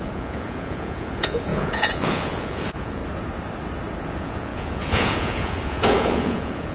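Small metal hydrant parts being handled, giving a few light clinks and knocks. A steady low hum runs underneath.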